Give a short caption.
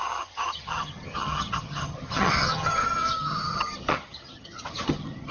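Chickens clucking and a rooster crowing on and off.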